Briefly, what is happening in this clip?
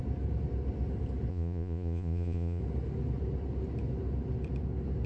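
Steady engine and tyre rumble of a vehicle driving along the highway, heard from inside the cab.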